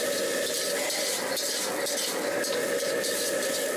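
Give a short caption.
Gas wok burner running steadily under a wok while noodles are stir-fried in it, with a sizzling hiss and a few light clicks of chopsticks against the wok.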